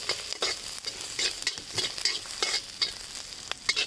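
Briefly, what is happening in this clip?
Oil sizzling in a black kadai as sliced shallots, garlic, dried red chillies and whole spices fry, with a steady hiss. A metal ladle stirring the pan makes frequent scrapes and clicks against it.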